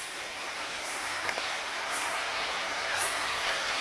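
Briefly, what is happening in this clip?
Freight train hauled by two WAG-5 electric locomotives approaching: a steady rumble that grows louder throughout.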